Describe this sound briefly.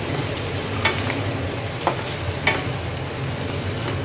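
Tofu cubes, onion and green chili sizzling in a frying pan while a wooden spatula stirs them, with scattered scrapes and knocks of the spatula against the pan.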